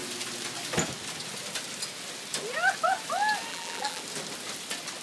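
Hail falling hard on the grass, street and roofs: a steady hiss packed with small ticks of stones striking. About two and a half seconds in, three short high calls rise and fall in quick succession.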